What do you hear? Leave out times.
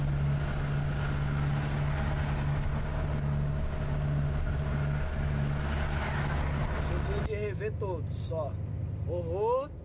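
A truck's diesel engine droning steadily, heard from inside the cab while driving at road speed, with road noise.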